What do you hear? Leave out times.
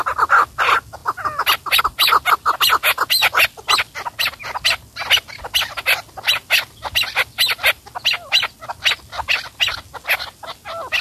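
Chukar partridges calling.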